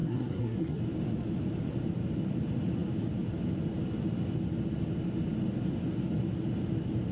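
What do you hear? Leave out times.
Boeing 777-200 airliner cabin noise in flight: a steady low drone of engine and airflow noise with a constant hum running through it, unchanging throughout.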